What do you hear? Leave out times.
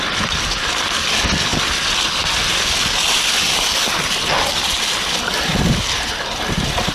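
Mountain bike riding over rough ground, with wind noise on the microphone and the bike rattling and knocking irregularly over bumps.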